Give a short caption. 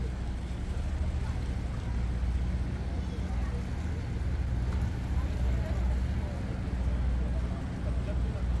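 Diesel engines of a passenger ferry running close by as it manoeuvres at the dock: a steady low rumble that swells and eases now and then, with a murmur of voices over it.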